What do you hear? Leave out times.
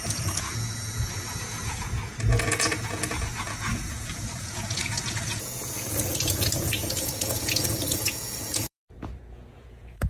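Kitchen faucet running into a stainless steel sink while makeup brushes are rinsed under the stream, with scattered small clicks and taps.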